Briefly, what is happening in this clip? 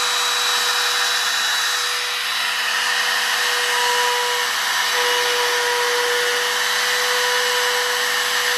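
Genmitsu trim router, the spindle of a 4040 Pro CNC, running at full speed with a steady high whine as the machine starts its engraving job in MDF.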